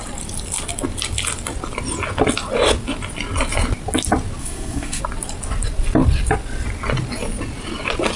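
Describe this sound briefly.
A person biting into and chewing a thick, soft filled bread with a crumbly topping: wet mouth smacks and crackling clicks throughout.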